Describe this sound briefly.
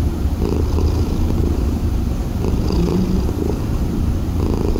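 Sleeping tabby cat purring softly.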